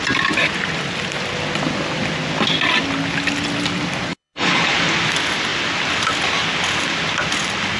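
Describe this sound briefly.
Kitchen cooking sounds.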